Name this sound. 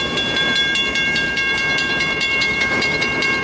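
crossing bell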